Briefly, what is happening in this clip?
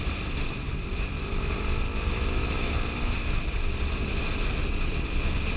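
Motorcycle engine running at low road speed.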